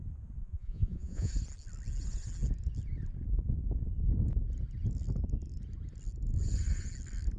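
Spinning reel cranked to retrieve a soft-plastic lure, two stretches of high whirring a few seconds apart, over steady wind buffeting the microphone.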